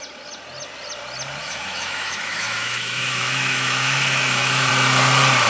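Mahindra Thar CRDe's diesel engine pulling steadily under load as the 4x4 climbs a muddy slope, its note holding steady while it grows louder as the vehicle approaches.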